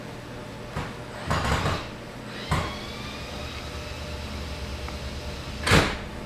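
A few knocks and short rustling bumps over a steady low hum, the loudest bump near the end.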